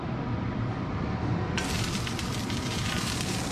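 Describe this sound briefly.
Plastic food packaging crackling as it is handled.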